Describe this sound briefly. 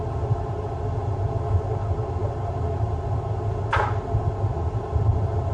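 Steady low hum of room noise, with a few light clicks and taps as a laptop's bottom cover and a screwdriver are handled on a desk.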